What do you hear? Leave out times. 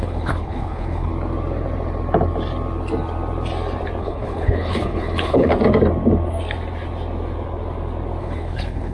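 A steady low hum out on the water around a small wooden canoe, with knocks and rattles against the hull as a handline is worked.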